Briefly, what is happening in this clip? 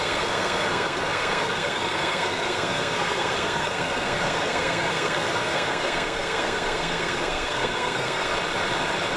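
Handheld MAP-Pro gas torch burning with a steady, loud hiss as its flame is held on an asphalt shingle for a timed open-flame burn test.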